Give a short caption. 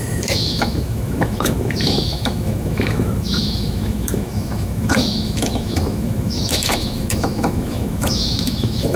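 Small screwdriver clicking and scraping against the plastic release tabs of an ignition switch on a steering column, in scattered light ticks, as the tabs are pushed in to free the switch.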